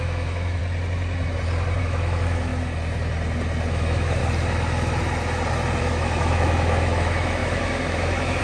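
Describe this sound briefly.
Diesel engine of heavy earthmoving machinery running steadily near idle, with a low steady hum.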